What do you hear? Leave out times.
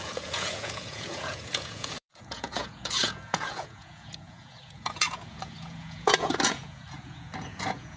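A metal spoon scrapes and taps against a clay bowl and an aluminium cooking pot as pepper-tomato paste is scooped in and stirred, over a steady simmering hiss.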